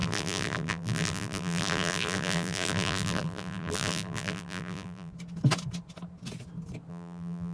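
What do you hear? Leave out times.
Clear plastic packaging of under-eye gel patches crinkling and crackling as it is handled and opened.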